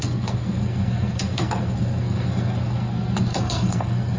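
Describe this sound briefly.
Kitchen utensils and dishware clinking: several short, sharp clinks in small quick groups, each ringing briefly, over a steady low hum.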